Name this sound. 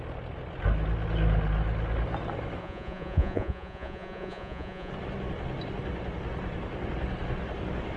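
car engine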